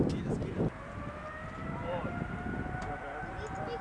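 A rumbling burst of noise in the first second, then a Boeing 777's twin turbofan engines whining, with steady tones that slowly rise in pitch as the jet accelerates down the runway on its take-off roll.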